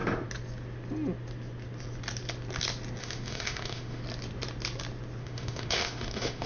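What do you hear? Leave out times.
Topps Heritage baseball card pack wrapper crinkling and tearing as it is peeled open by hand along its crimped seam.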